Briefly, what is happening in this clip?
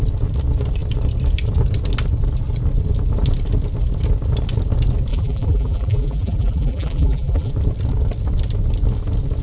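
Split-log bonfire burning: a steady low rush of flames with scattered sharp crackles and pops from the burning wood.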